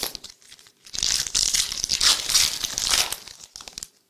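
Trading cards being handled, with rustling and crinkling of card stock and packaging: a dense stretch of papery noise starting about a second in and lasting about two and a half seconds.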